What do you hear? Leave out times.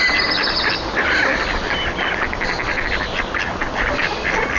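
Farmyard poultry calling and chattering.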